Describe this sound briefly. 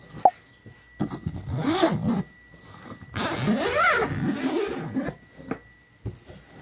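An animal calling a few times, with pitched calls that rise and fall.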